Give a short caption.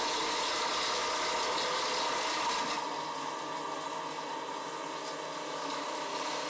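CNC milling machine's end mill cutting into a plastic spool wound with brass wire: a steady spindle whine over continuous rattling, chattering cutting noise.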